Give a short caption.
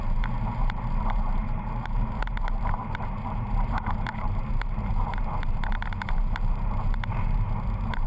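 Polaris RZR 800 side-by-side's twin-cylinder engine running steadily at speed, heard from a camera mounted on its hood, with rushing wind and tyre noise on snow. Many short, irregular clicks and knocks from the vehicle jolting over the rough track run through it.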